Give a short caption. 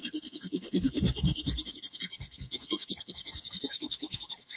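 Coloured pencil shading on paper.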